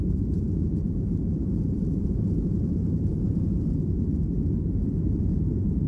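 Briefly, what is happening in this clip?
Boeing 737-800's CFM56-7B turbofan engines at takeoff thrust, heard from inside the cabin as a steady low rumble during the takeoff roll and initial climb.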